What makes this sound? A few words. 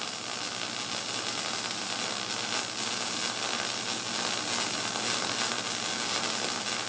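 MIG welder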